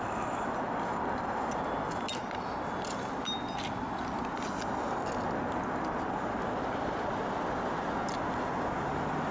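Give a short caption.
Steady street traffic noise from passing cars.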